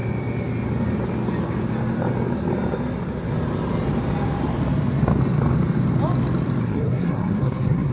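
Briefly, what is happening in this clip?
A procession of motorcycles, Honda Valkyrie flat-six cruisers and V-twin cruisers, rides past at low speed one after another.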